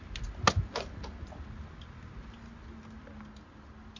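A few short sharp clicks within the first second and a half, over faint background noise, then a faint steady low hum.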